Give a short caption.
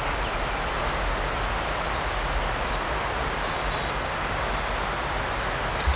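Forest ambience: a steady rushing background noise, with small birds giving short, high chirps again and again.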